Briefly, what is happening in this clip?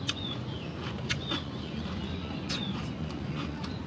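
A person chewing food close to the microphone, with many short, sharp crunches scattered irregularly throughout.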